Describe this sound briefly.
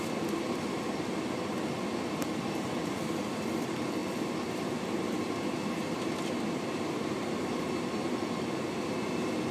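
Steady cabin noise of a Boeing 747-400 taxiing at low power: the Rolls-Royce RB211-524H engines' even hum with faint whine tones over airflow rumble.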